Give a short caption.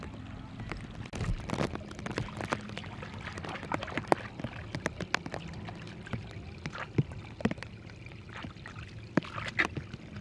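Shallow muddy water running through a narrow channel, with many short splashes and sloshes as hands scoop and grope through it.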